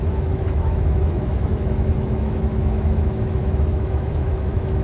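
Steady flight-deck noise inside a Gulfstream G550 jet: a continuous low rumble with a constant hum, and a second steady hum joining about one and a half seconds in.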